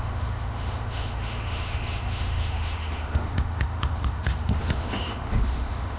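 A hand rubbing and patting a boxer dog's short coat right by the phone's microphone, with a quick run of about eight sharp taps around the middle, over a steady low rumble.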